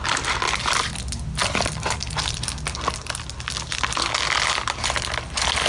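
Packaging being handled and opened: irregular crinkling and rustling of a purple box and its wrapping, with many small crackles.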